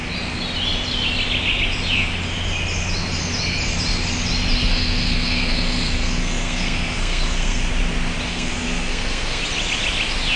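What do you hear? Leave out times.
Small forest birds singing on and off, short chirping phrases heard throughout, over a steady background hiss and a low steady hum.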